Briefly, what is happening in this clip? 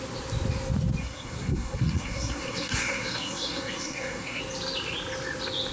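Golf iron striking the ball off the tee.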